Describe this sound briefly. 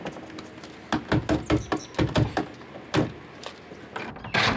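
Cordless drill-driver driving screws into an aluminium window frame beside the lock keeper: scattered clicks and knocks.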